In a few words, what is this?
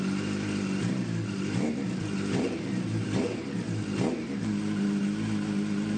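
motorcycle exhaust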